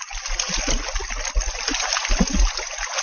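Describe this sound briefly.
Water splashing and trickling steadily as the makeshift flat paddles on the wheels of a pedal-powered amphibious recumbent churn through the lake, with irregular low thumps underneath.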